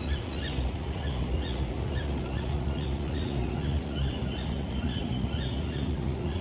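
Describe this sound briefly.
Birds calling.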